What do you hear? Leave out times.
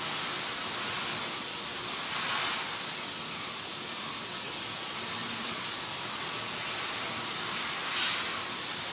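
Automatic electrostatic powder coating guns on a reciprocator spraying powder: a steady, even hiss of air-carried powder.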